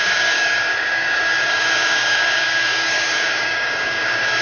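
Heat gun blowing steadily, a rushing hiss with a high whine, heating the screen's edge to soften the adhesive under the glass.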